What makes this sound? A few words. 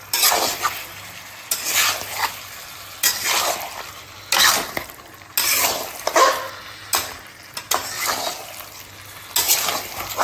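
stirring in wok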